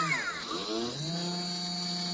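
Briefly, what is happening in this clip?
Small DC-motor PCB drill on a stand running steadily while drilling component holes in a printed circuit board.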